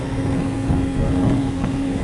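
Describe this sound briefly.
Vehicle engine idling.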